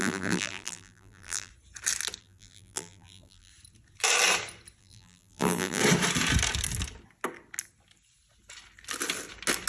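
Dry cat kibble rattling as it is scooped with a plastic scoop and poured into a stainless steel bowl, in several separate pours, the loudest about three and a half and five and a half seconds in.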